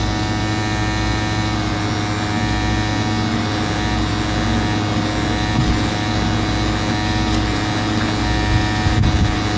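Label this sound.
tattoo machine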